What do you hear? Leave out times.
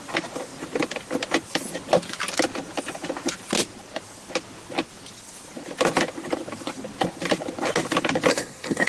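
Hard plastic picnic basket being handled: a string of irregular clicks, taps and knocks of the plastic lid and handle under the hands.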